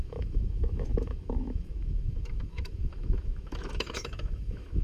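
Metal bolt latch on a wooden field gate rattling and clicking as it is worked open by hand, in a quick burst about three and a half seconds in, over a low rumble of wind on the microphone.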